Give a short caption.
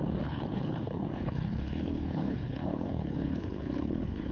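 KTM four-stroke motorcycle engine running loud and continuously as the bike is ridden.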